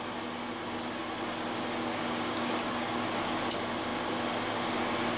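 Steady machine hum with a few level tones, with two faint light clicks about two and a half and three and a half seconds in.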